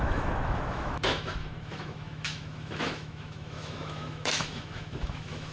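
Street background noise gives way to a quiet room with a steady low hum. Against it come several sharp knocks and thuds, the loudest about four seconds in: a door and movement sounds as someone comes into the room.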